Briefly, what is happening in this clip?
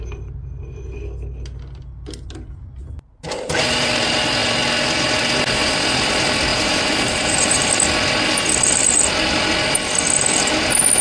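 Metal lathe running with a steady whine while a carbide-insert tool cuts a spinning wooden rod, with a hiss of cutting over the motor.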